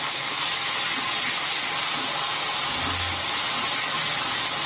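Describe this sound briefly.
Ginger-garlic paste sizzling in hot tempering oil in a pan.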